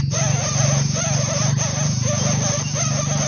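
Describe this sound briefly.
Coucal nestlings in the nest giving wavering, repeated begging calls over a steady high-pitched hiss.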